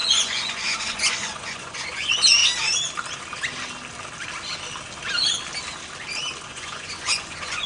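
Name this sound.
lorikeet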